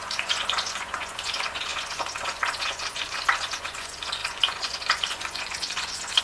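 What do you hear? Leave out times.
Rolled flour-tortilla chimichangas frying in hot oil in a pan: a steady crackling sizzle.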